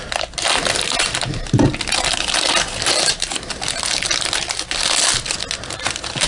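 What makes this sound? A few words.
card pack wrapper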